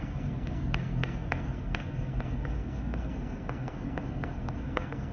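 Chalk writing on a chalkboard: a string of short, sharp taps and light scrapes, irregular at about two to three a second, as letters are chalked on in capitals.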